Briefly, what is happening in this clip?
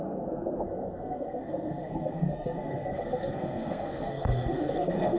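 Muffled underwater pool ambience picked up by a submerged camera.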